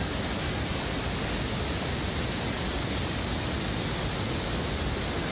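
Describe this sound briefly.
Loud, steady rush of a waterfall at close range: Niagara's Bridal Veil Falls pouring onto the rocks beside the Cave of the Winds decks.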